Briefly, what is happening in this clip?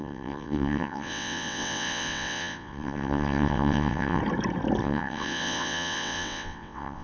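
Scuba diver breathing through a regulator underwater.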